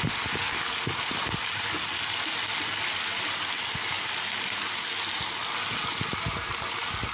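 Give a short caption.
Cut brinjal pieces frying in hot oil in a kadai: a steady sizzle.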